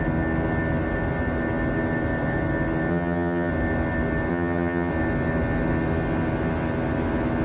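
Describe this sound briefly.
Airbus A320's jet engines and airflow running steadily in flight, heard inside the passenger cabin: a constant rushing noise with a few steady humming and whining tones.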